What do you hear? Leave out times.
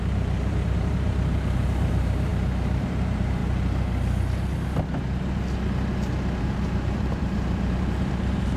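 Case backhoe loader's diesel engine running steadily.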